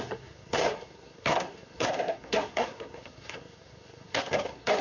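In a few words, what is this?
hand tool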